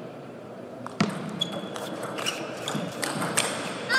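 Table tennis rally: a sharp click of the serve about a second in, then a quick, uneven run of ball hits off the paddles and bounces on the table.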